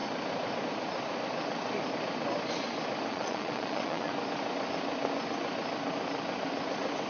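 Steady, even background rumble with a few faint clicks.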